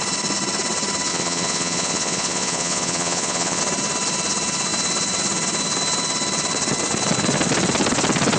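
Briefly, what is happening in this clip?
Black Hawk helicopter in flight, heard from inside the cabin.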